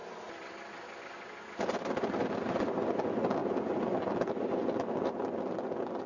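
Road noise from a moving car with heavy wind buffeting and crackling on the microphone. It gets louder about one and a half seconds in and fades out near the end.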